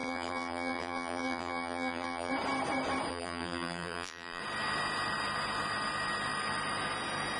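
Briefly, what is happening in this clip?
Large flatbed laser cutting machine running while it cuts acrylic: a loud, steady mechanical hum and whir.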